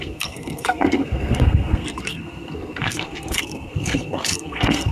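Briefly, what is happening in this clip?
Close-miked chewing and wet mouth smacks of a person eating rice and puti fish curry by hand, with squishing as fingers mix the rice into the gravy. A faint steady high whine sits underneath.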